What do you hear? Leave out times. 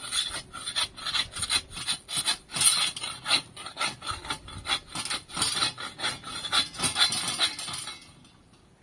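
A hand tool rasping on wood in rapid, even strokes, after a few scattered scrapes and knocks.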